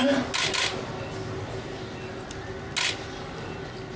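A camera shutter clicking twice in quick succession just under a second in, and once more about three seconds in, over a faint steady background hum.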